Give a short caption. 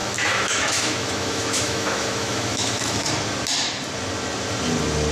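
Clicks, knocks and rustling as patch cables and small audio boxes are handled and a jack is plugged in.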